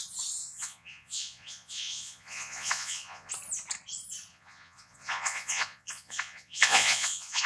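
Infant macaque squealing over and over in short, high-pitched cries, louder near the end.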